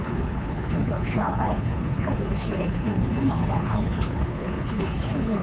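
Steady low rumble of a subway train running on an above-ground track, heard from inside the carriage, with people talking over it.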